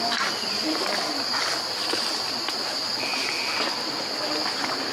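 Steady high-pitched insect drone, with scattered light clicks and rustles and one short high note about three seconds in.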